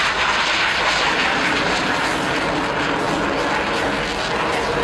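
Hawker Hunter jet flying past, its Rolls-Royce Avon turbojet making loud, steady jet noise. The noise deepens somewhat in the second half as the jet moves away.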